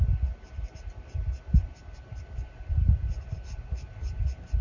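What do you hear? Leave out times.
Coloured pencils shading on cardstock: quick, repeated scratchy strokes with soft rubbing of the hand on the paper.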